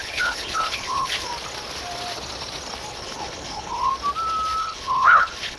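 A person whistling a slow tune in single held notes that step up and down, with a few quick rising-and-falling chirps near the end.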